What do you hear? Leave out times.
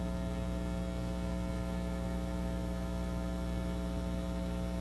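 Steady electrical mains hum: a low buzz with a ladder of higher tones above it, unchanging in pitch and level throughout, with no other sound standing out.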